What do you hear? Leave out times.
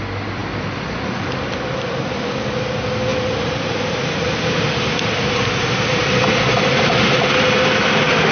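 Two coupled DB Regio diesel multiple units (Alstom Coradia LINT 41) pull away from the station and pass at close range.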